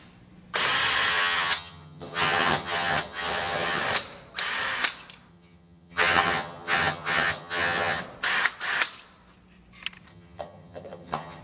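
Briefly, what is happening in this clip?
Porter-Cable cordless drill/driver backing screws out of a multi-point lock's drive rail.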